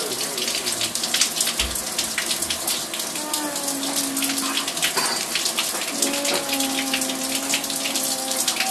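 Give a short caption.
Water running steadily from an outdoor tap and splashing into a basin below, with hands rinsing a small dish in the stream.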